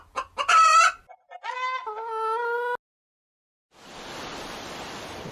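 A rooster crowing: a few short clicking notes, a loud high call, then a long held note that ends about two and a half seconds in. After a second of silence, a steady hiss fills the last two seconds.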